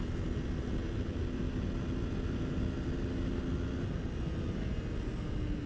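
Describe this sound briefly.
Honda CBR250R's 250 cc single-cylinder DOHC engine under full-throttle acceleration.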